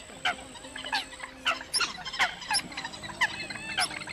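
Bird-lure recording of Eurasian coot calls mixed with the calls of other rails: a dense, overlapping run of short, sharp calls, two to three a second. A thin steady high tone lies underneath.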